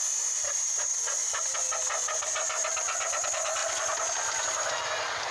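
Miniature steam locomotive 'Waldenburg' pulling away: a steady hiss of steam, with exhaust beats that start about half a second in and come quicker as it gathers speed. The hiss fades near the end.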